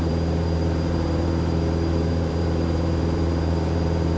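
Cessna 172 Skyhawk's piston engine droning steadily in the cabin at constant power, with a thin steady high whine over it.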